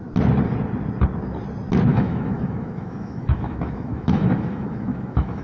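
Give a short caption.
Firework shells bursting in the sky one after another.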